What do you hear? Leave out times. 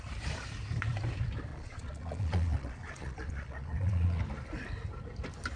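Sea water sloshing and splashing against the hull of a small fishing boat.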